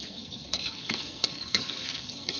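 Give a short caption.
An egg frying in hot oil in a wok.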